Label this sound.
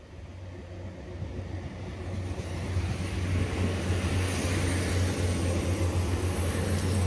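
train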